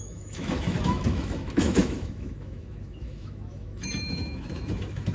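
Running noise of a Z3-class tram heard by the doorway: a steady low rumble of wheels and running gear on the track. Louder rattling surges come about a half and one and a half seconds in, and a brief high squeal about three and a half seconds in.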